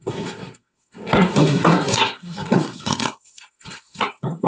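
Chef's knife chopping onion on a wooden cutting board: a run of short, irregular chopping strokes. A longer, louder clatter comes about a second in.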